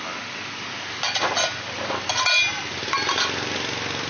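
Busy street traffic noise, with a motor vehicle engine humming past near the end. Over it come a few light metal clinks as metal saucer lids are set on small bowls on a stainless steel counter.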